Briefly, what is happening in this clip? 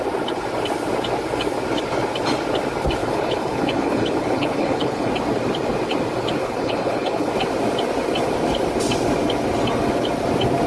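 Car-wash tunnel equipment heard from inside the car's cabin: a steady mechanical noise with an even, fast ticking and a few sharp knocks.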